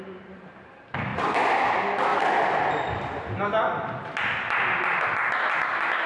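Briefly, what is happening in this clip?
A squash rally: the ball smacks off rackets and the front wall in quick irregular hits, with shoes squeaking on the wooden court floor, echoing in the court.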